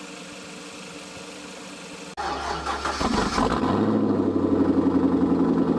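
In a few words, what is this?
engine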